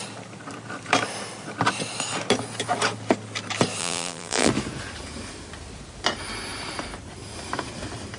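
Scattered light clicks and knocks as a plastic security-camera housing and the camera mounting plate inside it are handled and adjusted, with one sharper knock about halfway through.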